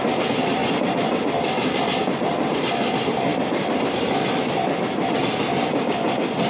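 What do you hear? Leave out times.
A 21-car freight train, hauled by an EF66 electric locomotive, rolling past close by on a string of flat wagons: wheels clacking over the rail joints in a steady, repeating rhythm. A level-crossing warning bell rings throughout as a steady pulsing tone.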